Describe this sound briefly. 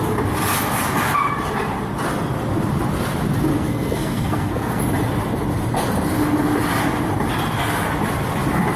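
Freight train's well cars with stacked containers rolling past close by: a loud, steady rumble of steel wheels on rail, with clicks and knocks as the wheels pass over rail joints.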